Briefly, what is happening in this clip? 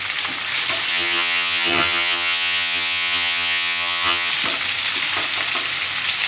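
Marinated chicken pieces sizzling steadily in hot oil in a frying pan, with occasional light clicks and scrapes of metal tongs against the pan as the pieces are turned.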